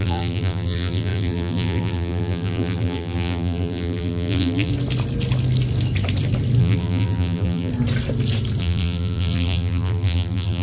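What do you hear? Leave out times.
Water from a garden hose running and splashing onto a soapy dog's coat and the concrete as the dog is rinsed, with water dripping off the fur.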